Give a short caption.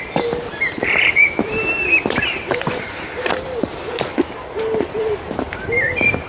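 Footsteps crunching on the stone ballast and wooden sleepers of an overgrown disused railway track, with birds singing and calling from the surrounding trees.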